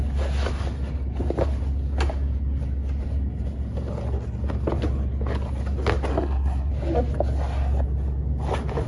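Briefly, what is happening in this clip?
Hermann Oak latigo leather handled, folded and rubbed by hands: irregular rustles, rubs and soft flaps of the stiff hide flexing and sliding, over a steady low hum.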